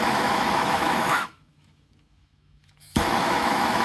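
Handheld propane torch flame hissing steadily as it heats the solder joint of a brass ball valve on copper pipe. The flame cuts off suddenly after about a second and a half, then is relit with a sharp click about three seconds in and hisses on.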